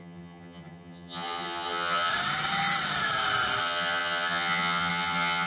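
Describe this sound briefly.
Cordless drill spinning a stirring rod inside a glass carboy of mead, mixing in back-sweetening honey.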